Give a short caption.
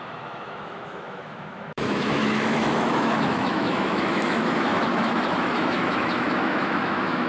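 Steady hum of road traffic.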